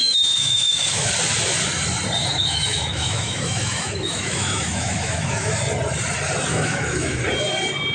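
Outdoor ambience: a steady hiss over a low engine rumble, with a few short high chirps. Near the end a motorcycle passes close and several steady high tones begin.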